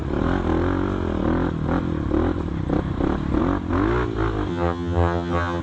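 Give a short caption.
Yamaha WR155R's single-cylinder four-stroke engine, ridden off-road, its engine speed rising and falling over and over with throttle changes, with repeated short clattering knocks.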